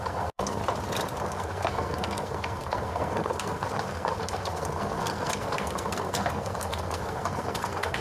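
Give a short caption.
Fire crackling: a steady rushing hiss with scattered sharp pops and snaps, a few louder ones standing out.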